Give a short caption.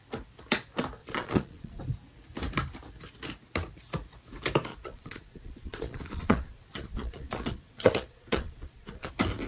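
Toy packaging being handled and worked at by hand in a struggle to get it open.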